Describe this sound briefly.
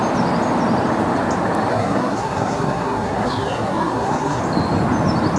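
Steady rumble of a freight train of box wagons, hauled by a pair of Class 20 diesels, as it recedes, with birds chirping over it throughout.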